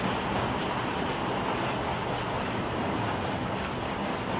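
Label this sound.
rain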